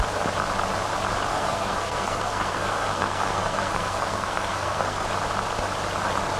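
Steady hiss and crackle with a low hum: the surface noise of an old 1940 optical film soundtrack, with no other sound over it.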